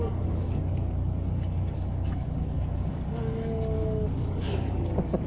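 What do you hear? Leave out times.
Fishing boat's engine running with a steady low hum.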